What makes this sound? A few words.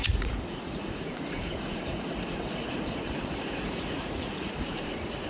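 ambience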